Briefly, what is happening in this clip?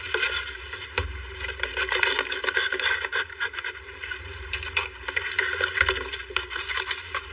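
Irregular rubbing and light knocking of things being handled close by, many small clicks and scrapes.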